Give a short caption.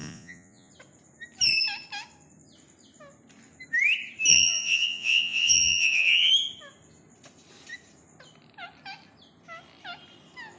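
Indian ringneck parakeets calling.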